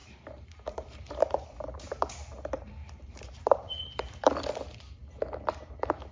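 Two Shih Tzu puppies playing: paws scrabbling on a quilted pad and mouths working a spiky rubber ball, making irregular small taps, rustles and chewing sounds, with a few louder knocks.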